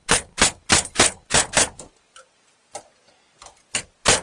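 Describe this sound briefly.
Hammer striking the steel rivet pins of a window-fitting gear to peen them over.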